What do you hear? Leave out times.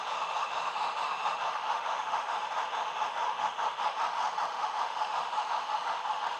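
Several HO scale model trains running at once: a steady whirring of small motors and wheels on track, with fast continuous ticking.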